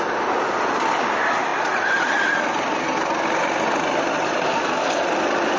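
Go-kart engines running as karts lap the track, a steady droning engine noise. A brief wavering higher sound comes about two seconds in.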